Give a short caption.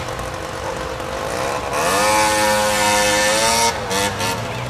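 Moped engine coming closer and passing by.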